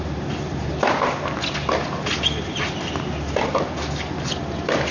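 Tennis serve and rally. A sharp racket strike on the ball about a second in, the loudest hit, is followed by several more hits and ball bounces spaced roughly a second apart.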